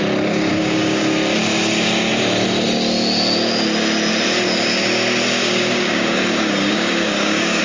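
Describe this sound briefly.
Pro stock pulling tractor's turbocharged diesel engine running flat out under load as it drags the sled, with a high turbo whine over the engine and its pitch wavering slightly.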